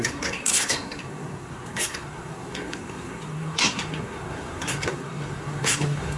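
Scattered sharp metal clinks and taps of a socket on a long extension working an exhaust header flange nut on a Harley-Davidson Evo Sportster, with a low steady hum underneath.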